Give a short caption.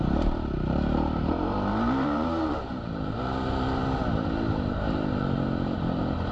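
Husqvarna FC450's single-cylinder four-stroke engine being ridden hard on a woods trail, revving up and falling back over and over, with rattling knocks from the bike over the bumps.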